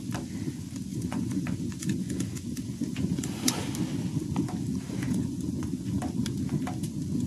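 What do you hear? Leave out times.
Wood fire crackling inside a small tent wood stove, with scattered sharp pops over a steady low rumble.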